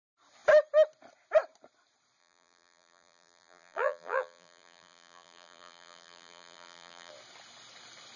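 Dog barking: three short, sharp barks about half a second in, then two more a few seconds later. A faint steady hiss builds up toward the end.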